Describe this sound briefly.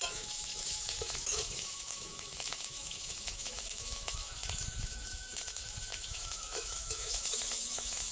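Green chillies frying in hot oil in a metal kadai: a steady high sizzle with many small sharp pops, and a metal spatula stirring and scraping them.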